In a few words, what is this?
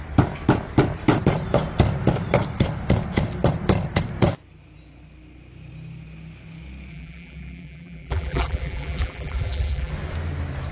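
mortar and pestle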